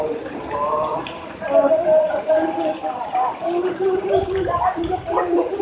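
Children's voices calling and chattering over the steady rush of pool water.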